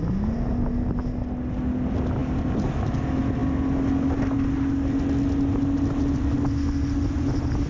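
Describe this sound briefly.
Bass boat's outboard motor running under way.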